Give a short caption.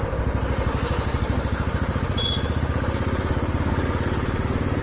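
Royal Enfield motorcycle engine running as the bike is ridden, a steady low pulsing beat.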